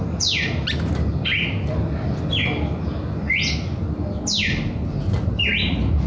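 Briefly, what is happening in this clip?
Red-crested cardinal singing.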